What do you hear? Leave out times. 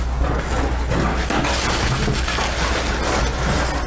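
Cardboard shipping box being opened by hand: flaps folding back and paper packing rustling.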